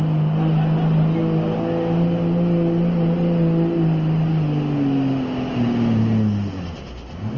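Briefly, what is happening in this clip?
Diesel pickup truck engine running at full throttle under heavy load while pulling a weight sled.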